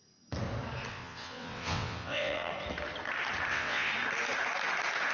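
Table tennis rally in a large hall: the celluloid ball knocking on the bats, table and floor, with voices in the hall. The sound starts abruptly about half a second in and cuts off suddenly just before the end.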